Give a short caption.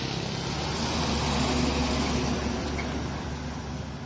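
A loaded multi-axle tipper truck passing on a highway.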